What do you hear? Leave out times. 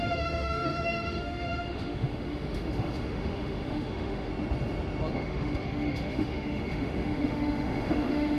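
Vande Bharat Express electric train set rolling slowly past, a steady running rumble and hum.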